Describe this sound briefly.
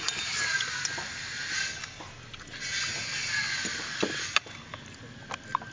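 A spoon clicking and scraping against a plate as food is scooped, over a steady hiss.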